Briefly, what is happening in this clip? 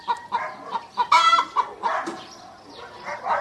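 Rooster clucking in quick runs of short clucks.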